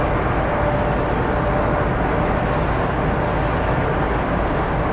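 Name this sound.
ship engine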